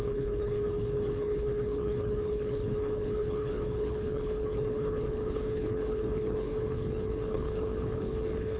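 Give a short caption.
Golf R32's 3.2-litre VR6 engine, heard from inside the cabin at Autobahn speed, droning steadily in a high gear under heavy wind and road noise.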